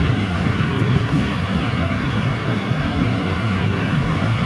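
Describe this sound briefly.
Two Rosenbauer Panther 8x8 airport crash tenders, each powered by twin Volvo inline-six engines, running steadily while their Stinger booms are raised hydraulically.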